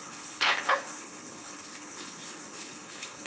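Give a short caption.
Tarot cards being shuffled by hand: light clicks of cards sliding against each other.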